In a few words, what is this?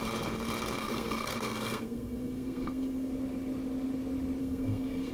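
welder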